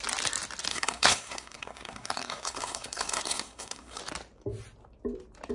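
A crinkly plastic wrapper being handled and torn open by hand, in dense crackling bursts that start suddenly and thin out near the end.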